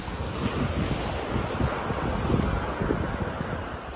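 Small waves washing onto a sandy beach, with wind buffeting the microphone in uneven low rumbles.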